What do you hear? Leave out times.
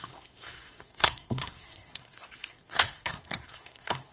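White slime mixed with foam beads (floam) being pressed and kneaded by hand.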